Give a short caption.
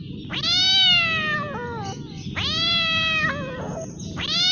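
Domestic cat meowing loudly over and over.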